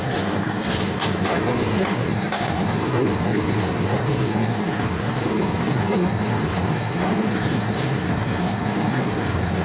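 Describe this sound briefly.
Kulchas frying with onions and tomatoes on a large tawa griddle: a steady sizzle over a constant low hum.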